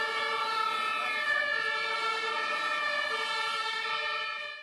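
A loud, steady horn sounding a chord of several tones at once, held without changing pitch, then cut off abruptly near the end.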